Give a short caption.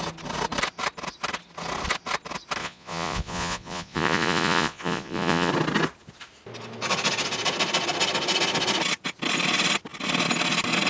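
Hand file sharpening the steel teeth of a Japanese maebiki saw: runs of quick, rasping file strokes, broken by a few short pauses.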